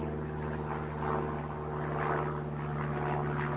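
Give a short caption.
Propeller aircraft flying over.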